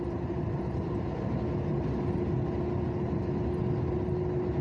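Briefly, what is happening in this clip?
Vehicle driving along a highway: steady engine and tyre noise with a hum that slowly rises in pitch.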